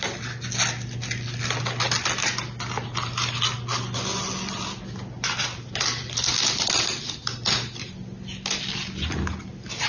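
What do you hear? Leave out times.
Thin cereal-box card and ribbon being handled: irregular rustling and scraping as ribbon is threaded through punched holes in the cardboard crown.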